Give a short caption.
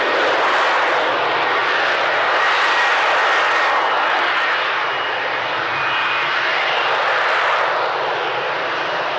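F-35B's Pratt & Whitney F135 jet engine and lift fan running at hover thrust: a loud, steady rushing noise with faint high whining tones over it.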